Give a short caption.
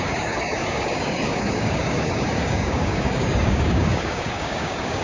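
Ocean surf breaking and washing up the beach, with wind buffeting the microphone.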